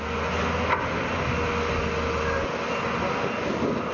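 Caterpillar hydraulic excavator running steadily, its diesel engine and hydraulics giving a continuous drone with a steady, slightly wavering tone; a low hum under it drops away a little under two and a half seconds in.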